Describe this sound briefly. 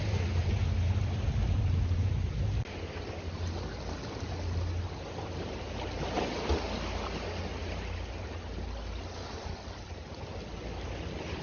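Small sea waves washing and breaking against shoreline rocks.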